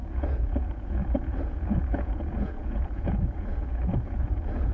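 Wind buffeting the microphone in a steady low rumble, with scattered irregular light knocks and clicks over it.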